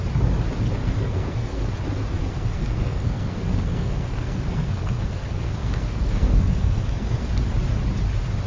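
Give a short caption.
Steady heavy rain, with low rumbles of thunder swelling a few times.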